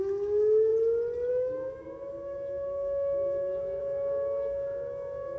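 Outdoor tornado warning siren starting up suddenly: its pitch rises for about two seconds, then it holds a steady wail that swells and fades a little, with fainter rising tones beneath it.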